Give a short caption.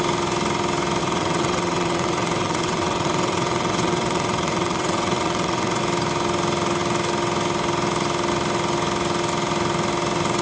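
Constant hum with several steady tones over hiss, unchanging throughout: machine or electrical noise on the soundtrack of a silent 8mm film transfer, not sound of the trains pictured.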